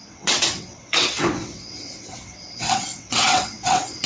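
A wooden spatula scraping and stirring poppy seeds being dry-roasted in a non-stick kadhai. Two separate scrapes come in the first second or so, then a quicker run of repeated stirring strokes from about three seconds in.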